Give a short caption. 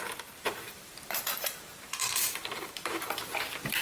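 Scattered light metallic clicks and taps as small screws are dropped into the base of an iMac G4 and driven with a screwdriver.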